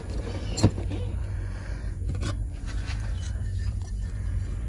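A few brief clicks and light scrapes from a hand handling a metal roof-rack slat, over a steady low background rumble.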